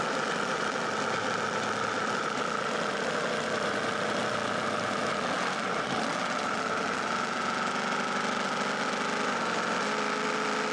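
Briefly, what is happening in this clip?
Small homemade V4 engine running steadily.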